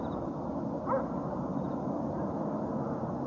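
Steady low background noise, with a short rising chirp about a second in.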